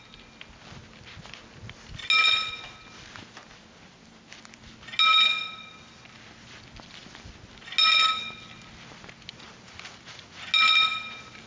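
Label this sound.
crossing bell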